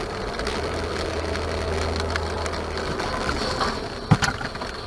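Steady driving noise inside a moving car on a wet road, mostly a low hum, with a single sharp knock a little past four seconds in.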